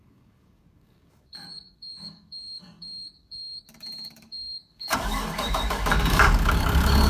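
School bus warning buzzer beeping steadily about two to three times a second with the key on. About five seconds in, the bus engine starts and keeps running, with the beeping still faintly audible under it. The bus starts even with the emergency-exit interlock wires pulled off.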